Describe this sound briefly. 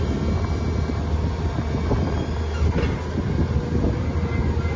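Volvo EC300D L crawler excavator's diesel engine running steadily under load as it digs and swings soil.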